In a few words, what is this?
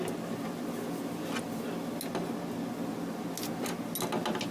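wrench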